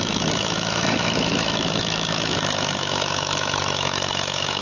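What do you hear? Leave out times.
Massey Ferguson 1035 DI tractor's three-cylinder diesel engine running steadily while working loose soil, its pitch rising and falling slightly.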